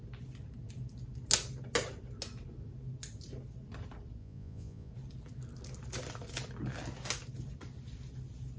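Scattered clicks, taps and plastic crinkles from a 4K Blu-ray SteelBook and its packaging being handled and opened. Two sharp clicks about one and a half seconds in are the loudest, with a further run of light clicks and rustling near the end.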